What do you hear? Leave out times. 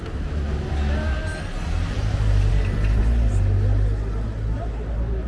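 Busy street ambience.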